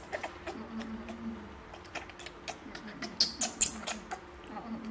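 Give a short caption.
Baby monkey feeding from a milk bottle: a run of small wet clicks and smacks from sucking and handling the bottle, with low humming sounds.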